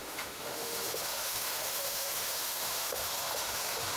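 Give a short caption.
Thick chilli sauce frying in a non-stick pan and stirred with a wooden spoon.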